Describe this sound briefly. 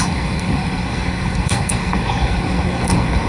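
Pick and tension tool working the pins of a dimple lock.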